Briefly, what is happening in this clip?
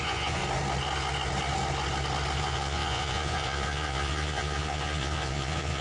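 Woodstar SD 16 scroll saw running steadily, its motor humming and its reciprocating blade cutting along a curve in a plywood piece.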